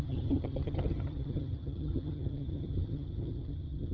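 Kittens eating wet cat food from a plastic bowl: faint, irregular chewing and lapping clicks over a steady low hum.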